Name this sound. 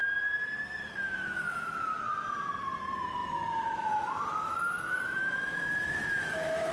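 fire engine siren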